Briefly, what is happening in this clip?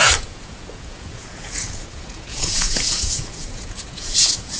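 Folded paper leaflet being handled and unfolded by gloved hands: a series of short paper rustles and scrapes.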